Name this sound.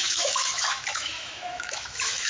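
water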